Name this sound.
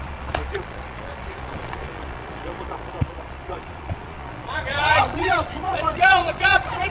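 children shouting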